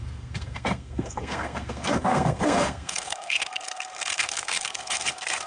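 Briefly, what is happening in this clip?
Grow tent's fabric cover with reflective lining being pulled and fitted over its pole frame: rustling and crinkling, with scattered knocks and clicks.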